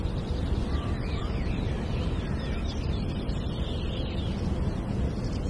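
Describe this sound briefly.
Small birds chirping over a steady rushing noise.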